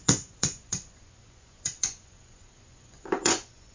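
Sharp metal taps of a small watch-repair tool driving the lock pin out of a plastic thermos lid's latch: four quick taps, two more a second later, then a duller double knock near the end.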